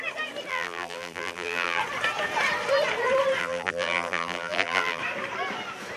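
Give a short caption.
Children's voices shouting and calling while they run, with quick footsteps and clicks on a hard street.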